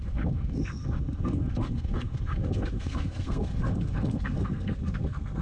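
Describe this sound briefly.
Cocker spaniel panting hard as it runs, picked up close by a camera strapped to its body. A heavy low rumble of wind and movement on the microphone runs under it, with constant rustling and small knocks.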